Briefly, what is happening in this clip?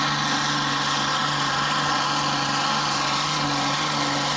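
Pro Farm pulling tractor's turbocharged diesel engine running flat out under load as it drags the weight-transfer sled.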